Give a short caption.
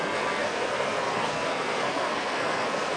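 Steady rushing of fast-flowing river water, an even noise with no breaks.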